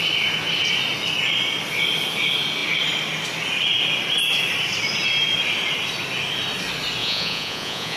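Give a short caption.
Many birds chirping together in a dense, continuous chorus of short, high calls.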